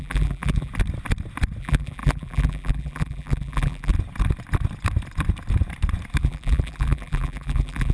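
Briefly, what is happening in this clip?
A dog's running strides jolting a GoPro strapped to its back: a rapid, loud run of rhythmic thumps with rushing noise.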